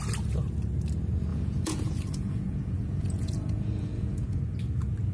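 Hands squelching and splashing in shallow mud and water while groping for mangrove clams, with scattered small clicks and one sharp click about one and a half seconds in, the loudest sound.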